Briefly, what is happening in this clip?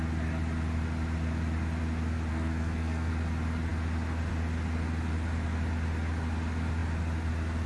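Cessna 152's four-cylinder Lycoming O-235 engine and propeller droning steadily in flight, heard from inside the cockpit as a constant low hum with steady overtones.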